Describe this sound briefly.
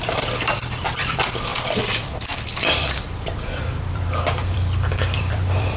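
Close-miked wet eating: chewing and lip smacking on rotisserie chicken and vegetables dipped in cheese sauce, eaten by hand, with many sharp clicks and the odd clink against a glass bowl.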